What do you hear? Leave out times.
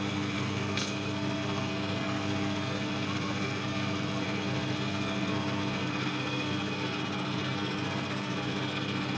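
Sherline benchtop lathe's motor running with a steady hum of several tones.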